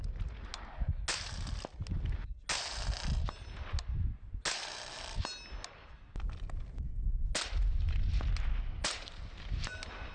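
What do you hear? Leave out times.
Suppressed PRI Mk12 rifle with an 18-inch barrel and Allen Engineering suppressor firing 77-grain match rounds: many sharp shots at uneven intervals, mixed with the ringing clang of steel targets being hit at about 300 yards.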